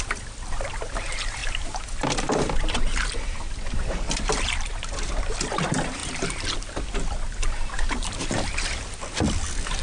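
Small fishing boat at sea: a steady low rumble of wind and water, with several sharp knocks through it.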